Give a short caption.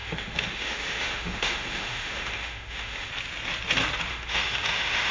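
Unboxing handling noise: scattered clicks and rustles of a cardboard box being opened and reached into.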